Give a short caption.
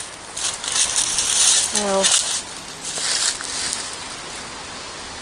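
Footsteps crunching and rustling through dry fallen leaves, in irregular crackly strokes.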